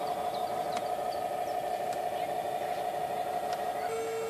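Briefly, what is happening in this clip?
Radio-controlled model fireboat running on the water: a steady, slightly warbling whine.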